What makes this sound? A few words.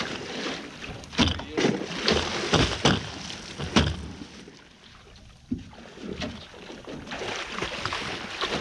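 alligator splashing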